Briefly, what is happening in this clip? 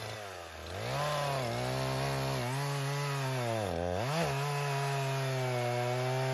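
Echo two-stroke chainsaw cutting through a log at high revs, its pitch sagging each time the chain bites under load and climbing again as it frees.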